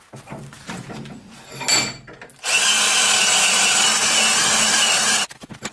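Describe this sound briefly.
A twist drill in a machine spindle boring through metal, with the steady motor tone and cutting noise of the drill, heard in several stretches broken by abrupt cuts. Between them, a long quieter stretch holds only light clicks and knocks of a metal part being handled in a vise.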